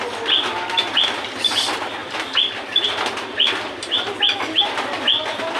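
Small birds chirping: short, high, downward-sweeping chirps repeated irregularly, about two or three a second.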